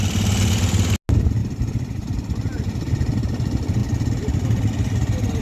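Quad bike (ATV) engines idling: a steady low rumble, broken by a brief dropout about a second in.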